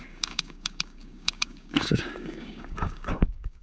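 Handling noise from a camping lantern on a foil sleeping mat: scattered sharp clicks through the first couple of seconds, then a few soft bumps with light rustling in the second half, cutting off suddenly just before the end.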